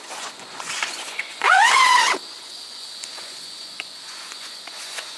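Steady high-pitched insect drone, with one short call about two seconds in that rises in pitch and then holds, lasting under a second.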